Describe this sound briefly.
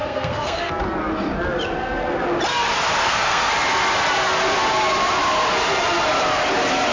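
Gym crowd noise at a high school basketball game, with many voices shouting and cheering and a basketball bouncing on the hardwood floor.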